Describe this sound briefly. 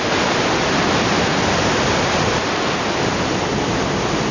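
Dawson Falls, a broad curtain waterfall on the Murtle River, giving a steady, dense rush of falling water.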